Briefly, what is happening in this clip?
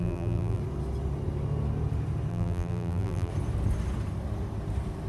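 City bus driving, its engine and road rumble heard from inside the passenger cabin as a steady low drone.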